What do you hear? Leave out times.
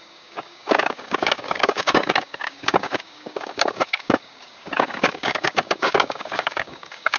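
Hand woodworking on a joint.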